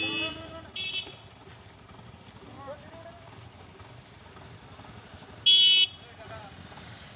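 Vehicle horn honking three times: a blast of about a second at the start, a short toot just after it, and a louder short blast about five and a half seconds in.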